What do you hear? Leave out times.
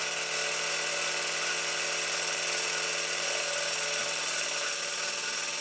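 Milling machine face mill cutting across a half-inch steel plate to face it off.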